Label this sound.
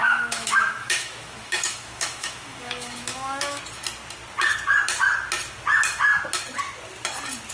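spoon on plate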